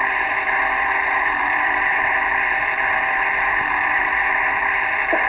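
Steam locomotive whistle sounding one long, steady blast, a chord of several pitches over a breathy hiss.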